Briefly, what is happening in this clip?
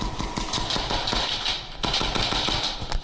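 Airsoft gunfire.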